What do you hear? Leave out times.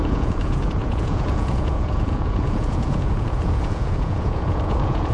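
Wind buffeting a motorcycle rider's microphone at road speed, a loud steady low rumble, with the motorcycle's engine humming faintly under it.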